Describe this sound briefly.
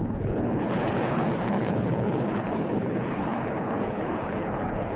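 Lockheed Martin F-22 Raptor's twin Pratt & Whitney F119 turbofans in a low display pass.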